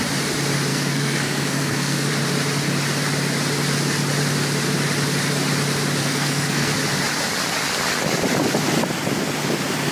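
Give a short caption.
Motorboat running with a steady low hum under the rushing of its churning wake and wind buffeting the microphone.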